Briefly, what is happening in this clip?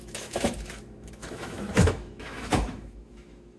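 Groceries being handled and put away in a refrigerator: repeated knocks and clunks of containers, shelves and crisper drawers, with plastic bags crinkling in several stretches, over a low steady hum.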